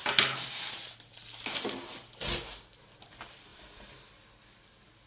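Clear plastic wrapping crinkling and rustling as it is crumpled by hand, with a thump about two and a half seconds in; the rustling dies away in the second half.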